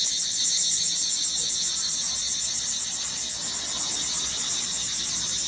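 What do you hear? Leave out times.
Insect chorus.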